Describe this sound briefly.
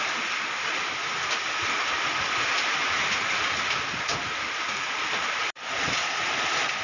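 Heavy rain and hail pelting down, a loud steady hiss with scattered sharp hits.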